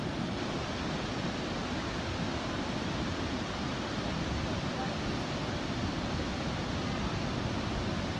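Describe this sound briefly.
Steady, unbroken rushing of a large waterfall, Niagara's American Falls.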